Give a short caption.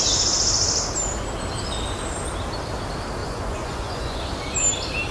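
Several songbirds singing: short high chirps and warbled phrases.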